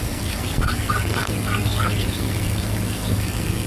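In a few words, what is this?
birds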